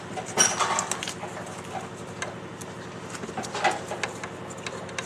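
Small clicks, ticks and rattles of wires and terminals being handled inside a floor sander's metal switch box, with a sharp click about half a second in and another short cluster of clicks near the end.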